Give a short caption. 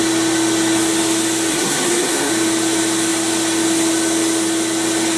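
Abrasive blast cabinet running with a steady rushing hiss of air and grit as paint and rust are blasted off a pressed-steel toy truck part.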